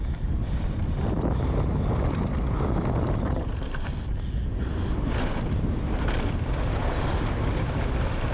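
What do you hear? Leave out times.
Wind buffeting the microphone of a bike-mounted action camera at speed, over the rumble of downhill mountain bike tyres on dirt and gravel and the clatter of the bike over bumps.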